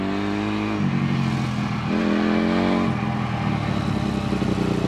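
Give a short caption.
Honda CRF250R dirt bike's four-stroke single-cylinder engine pulling a rider.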